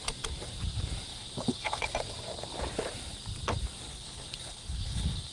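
Metal pellet tins and their lids being handled on a shooting bench: a handful of sharp clicks and clinks, the loudest about three and a half seconds in, with a short rustle near the end. A steady high insect buzz runs underneath.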